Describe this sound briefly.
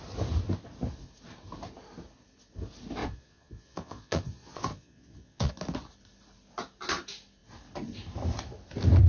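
Laundry being pulled by hand out of a front-loading washing machine's drum: irregular rustling and swishing of fabric, with a few sharp clicks against the drum.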